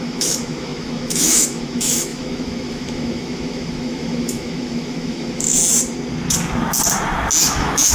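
Plastic zip ties being pulled tight: several short raspy zips, coming closer together near the end, over a steady low hum.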